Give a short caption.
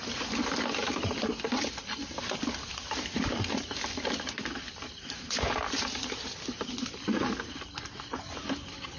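Irregular rustling, crackling and snapping of twigs and mangrove branches as someone moves through the brush.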